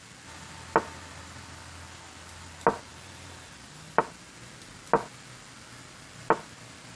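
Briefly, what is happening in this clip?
Online chess move sounds.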